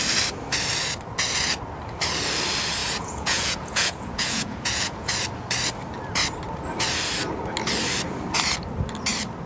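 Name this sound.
spray paint can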